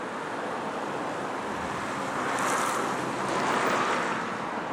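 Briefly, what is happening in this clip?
Street traffic noise.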